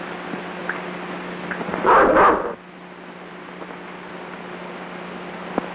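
German shepherd dog barking twice in quick succession about two seconds in. A steady low hum and hiss run underneath.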